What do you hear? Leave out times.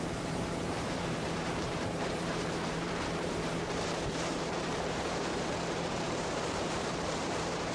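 Speedboat engine running with a steady hum under the rush of wind and water.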